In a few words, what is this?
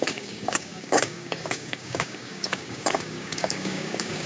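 footsteps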